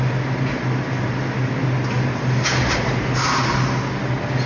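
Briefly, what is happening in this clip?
New York City subway train standing at the platform with its doors open, its onboard equipment giving a steady low hum under station noise.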